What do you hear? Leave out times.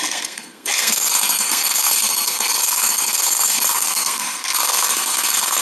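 Dong Chang PH65H 16 kg electric demolition hammer running, its chisel bit hammering continuously into a masonry block and breaking it into pieces.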